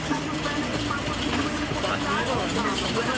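Classic sedan's engine running with a low, steady rumble as the car rolls slowly past.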